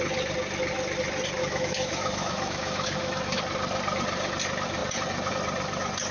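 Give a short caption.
A farm tractor's diesel engine runs at a steady speed, driving the tubewell pump through its rear PTO shaft. It makes a continuous hum with small irregular clicks over it.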